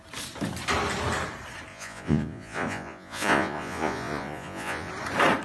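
Semi-automatic carton folder-gluer running as flattened corrugated boxes slide out and are knocked together into stacks. There are irregular slaps and knocks, the loudest two about three and five seconds in.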